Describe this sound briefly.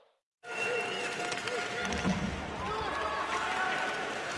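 Sled hockey game sound from an ice arena: sticks and puck clicking on the ice under a background of crowd voices.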